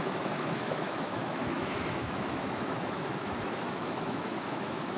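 Shallow river water rushing and splashing over rocks in small rapids, a steady rush of noise.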